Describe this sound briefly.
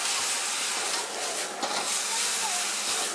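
Food sizzling and hissing in a wok over a high gas flame.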